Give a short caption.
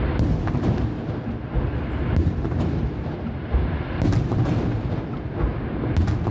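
Fireworks display, with aerial shells bursting one after another.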